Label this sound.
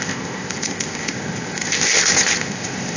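foil wrapper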